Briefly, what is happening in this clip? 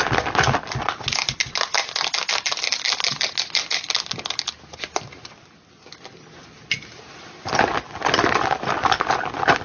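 Close-up rustling and crinkling of clothing and makeup items being handled, coming in stretches with quieter gaps between them.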